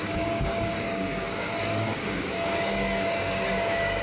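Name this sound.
vacuum cleaner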